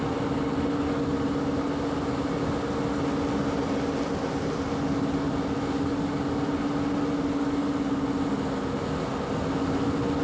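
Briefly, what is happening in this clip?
A boat's engine running steadily under way, with a constant hum, over the rush of water along the hull.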